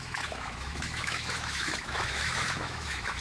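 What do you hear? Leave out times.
Nissan Patrol 4x4 engine running low and slow while its tyres crunch and knock over loose river stones.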